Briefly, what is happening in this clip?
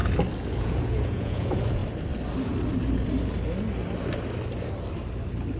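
Wind buffeting the microphone and sea water washing against a fishing boat, over a low steady rumble, with a few faint knocks.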